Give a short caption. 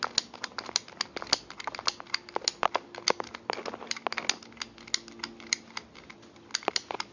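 Handling noise close to the microphone: rapid, irregular clicks and crinkling crackles, with a faint steady hum underneath.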